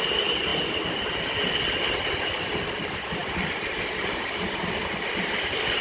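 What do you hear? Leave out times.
Class 450 Siemens Desiro electric multiple unit pulling out, its traction motors whining and rising in pitch as it accelerates.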